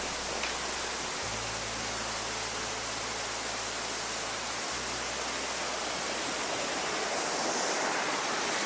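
Steady rushing of a burn running down through cascades and small waterfalls: an even hiss of water that grows slightly louder near the end.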